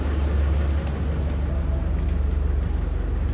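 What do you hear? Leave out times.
A houseboat's generator engine running with a steady low drone, with a few faint clicks over it.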